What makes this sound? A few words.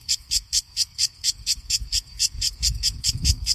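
cricket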